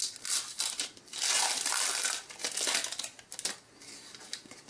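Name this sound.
card pack wrapper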